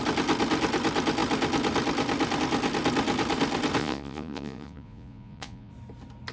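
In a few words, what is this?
sewing machine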